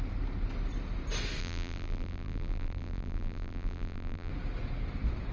Xinyi Road, Taipei - Traffic Sound
Traffic Sound, Binaural recordings, Zoom H6+ Soundman OKM II
Taipei City, Taiwan, 10 January 2014, 14:54